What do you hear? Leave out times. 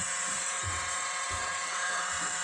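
Small electric motor and fan of a toy mini blower running with a steady whine.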